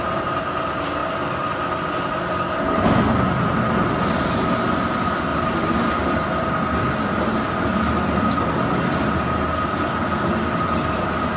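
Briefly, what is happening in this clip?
Machinery of a fertilizer bulk-blending line running: a steady mechanical rumble with a high whine.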